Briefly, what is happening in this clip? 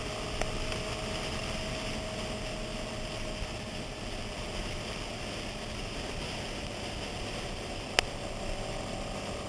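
Motorcycle engine pulling away from a stop.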